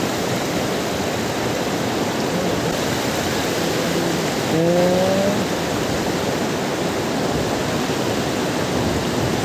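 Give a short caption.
Steady rush of fast-flowing floodwater.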